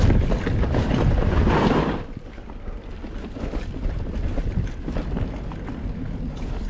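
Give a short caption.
Mountain bike riding down a dirt trail.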